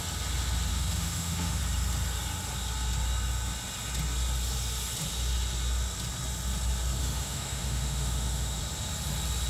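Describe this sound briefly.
Steam locomotive standing with steam hissing steadily, over a low, uneven pulsing.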